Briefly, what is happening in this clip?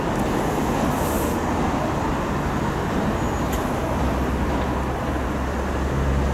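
Steady outdoor rumble of a departing Southeastern electric multiple unit and road traffic.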